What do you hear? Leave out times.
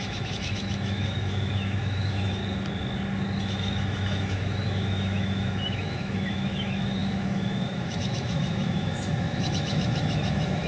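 Outdoor field ambience: many small birds chirping continuously over a steady high trill, with short buzzy trills a few times and a steady low hum underneath.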